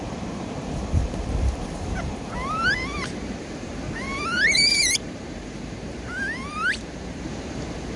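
Baby leaf monkeys squealing: three high, upward-sliding cries, the middle one longest and loudest.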